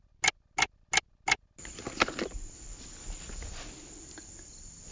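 Six short, sharp beeps, about three a second, with dead silence between them. Then a steady chorus of crickets and other insects chirring.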